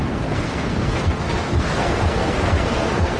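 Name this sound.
ocean waves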